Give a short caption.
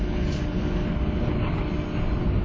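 Running noise of the Düsseldorf SkyTrain suspended monorail car in motion, heard inside the car: a steady low rumble with a constant hum.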